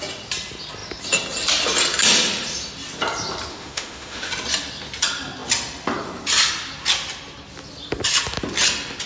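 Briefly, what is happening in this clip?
A steel trowel scraping and clinking as cement mortar is scooped and spread on the back of a skirting tile, with scattered sharp taps and knocks.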